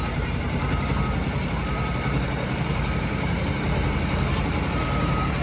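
Heavy diesel semi-truck engine idling with a steady low rumble, while a vehicle's backup alarm beeps about once a second on a single high tone.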